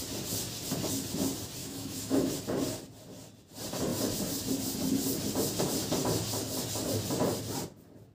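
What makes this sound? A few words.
board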